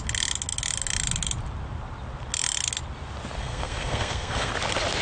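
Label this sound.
fishing reel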